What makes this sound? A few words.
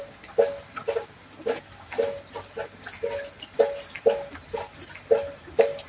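dripping water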